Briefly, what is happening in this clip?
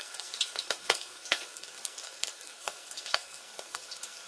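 Besan-battered okra slices deep-frying in hot oil in a steel kadai: a steady high sizzle broken by frequent sharp crackles and pops.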